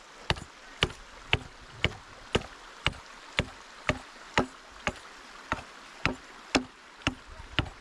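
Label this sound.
hatchet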